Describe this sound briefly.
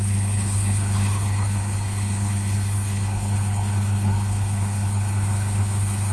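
Hot air rework gun blowing steadily into an opened thermal camera's housing, giving a constant low electrical hum under a high, airy hiss, as the circuit board is heated to bring on a heat-related fault.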